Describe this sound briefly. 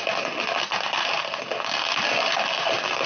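OrJoeCoffee manual ceramic burr coffee grinder being hand-cranked, crushing coffee beans to a coarse grind.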